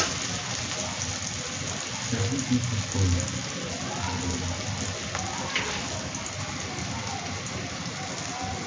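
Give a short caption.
Onions and tomatoes sizzling in hot oil in a kadai, with a metal spatula scraping and clicking against the pan as they are stirred.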